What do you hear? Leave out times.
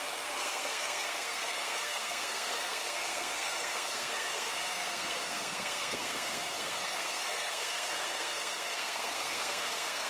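Freight train of open coal wagons rolling past at speed.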